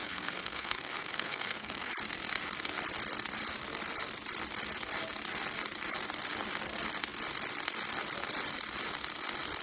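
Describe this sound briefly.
Robotic pulsed gas metal arc (pulsed MIG) welding arc burning continuously: a steady, dense, high-pitched crackling hiss.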